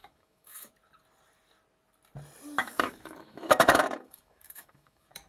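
People eating noodle soup at the table: noodles slurped from the bowls and forks and spoons clinking against the bowls, loudest about two and a half to four seconds in.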